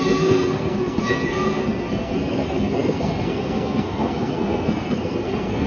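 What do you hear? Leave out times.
A locomotive-hauled train runs through a station: a steam locomotive and diesel at its head, pulling a rake of coaches.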